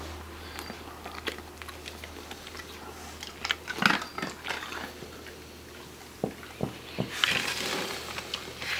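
A dog crunching and chewing a hard treat: a scatter of short, sharp crunches coming in clusters, with quieter gaps between them.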